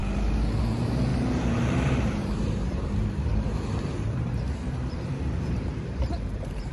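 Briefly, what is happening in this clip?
City street traffic.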